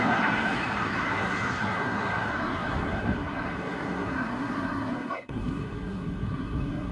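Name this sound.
siren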